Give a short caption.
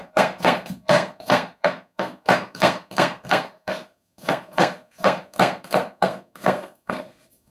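Kitchen knife mincing peeled garlic cloves on a wooden cutting board.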